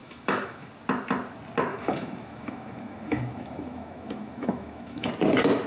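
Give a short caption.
Metal pry tool clicking and scraping against a car's windshield wiper arm as it is levered from side to side to free the arm from its spindle.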